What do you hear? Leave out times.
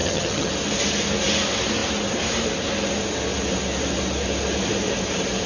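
Drum-type canister wet-and-dry vacuum cleaner running steadily, sucking along the floor: a constant rush of air with a steady motor hum underneath.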